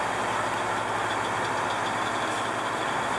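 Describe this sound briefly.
Sightseeing boat's engine running steadily as the boat comes alongside the pier, with a loud rushing wash of water.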